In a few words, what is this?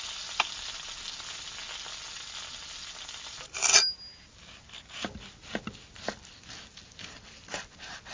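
steak sizzling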